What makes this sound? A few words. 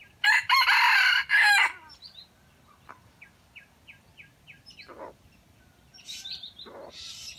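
rooster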